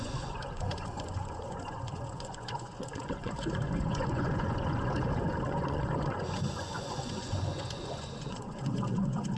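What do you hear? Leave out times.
Scuba diver breathing through a regulator underwater.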